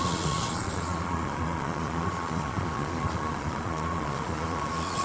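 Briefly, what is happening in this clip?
Tugboat machinery running loudly.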